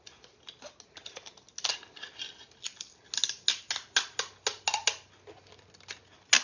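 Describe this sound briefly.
Transparent tape being pulled off its roll in a series of short tugs.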